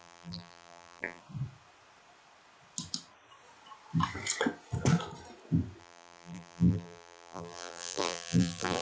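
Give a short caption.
Handling noise heard over a video call.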